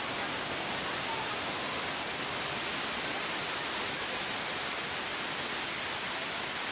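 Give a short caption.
Waterfall: a loud, steady rush of falling water crashing on rock.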